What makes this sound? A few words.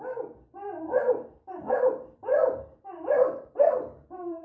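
dog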